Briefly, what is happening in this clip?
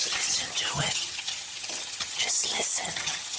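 Bacon rashers frying in a pan: a steady sizzle.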